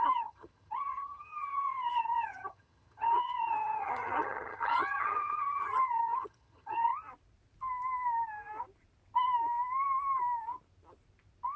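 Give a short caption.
Newborn Central Asian Shepherd puppies squealing and whining while nursing: a long series of short, high, wavering cries one after another, several at a time in places.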